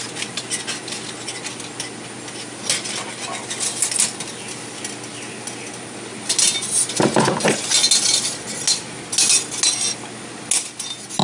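Thin aluminium strip cut from a soda can crinkling and clicking as it is handled and snipped with household scissors: scattered light metallic clicks, sparse at first and busier in the second half, with a couple of firmer knocks near the end.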